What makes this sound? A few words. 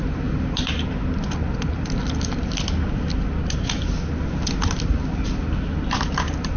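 toy medals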